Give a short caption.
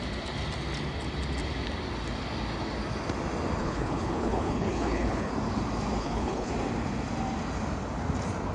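Tram running along the track: a steady low rumble of wheels and running gear.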